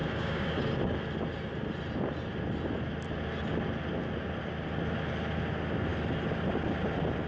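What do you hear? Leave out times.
Komatsu D155A crawler bulldozer's diesel engine running hard as the dozer works on a sand-and-rock slope.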